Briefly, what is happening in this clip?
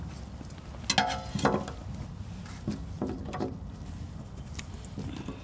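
Shellfish (whelks, clams and scallops) being set down one by one on a stainless steel tray: irregular clicks and clacks of shell on metal.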